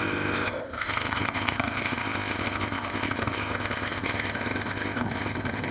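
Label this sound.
tractor engine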